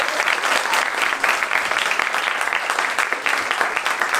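Theatre audience applauding, many hands clapping steadily.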